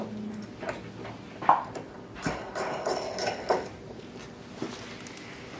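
Wrench and nut clinking against a steel threaded rod as the rod is fitted and tightened: a handful of sharp metallic clicks and ringing taps, thickest about three to four seconds in, then sparser.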